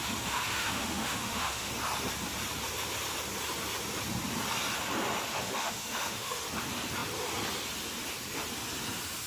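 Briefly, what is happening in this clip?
High-pressure washer jet spraying water onto a tractor's rear wheel rim and tyre: a steady hiss of spray with a low hum underneath.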